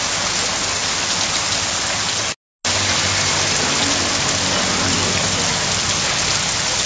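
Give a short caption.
Water spraying down from overhead sprinkler pipes onto a pen of buffaloes and splashing on their backs and the floor.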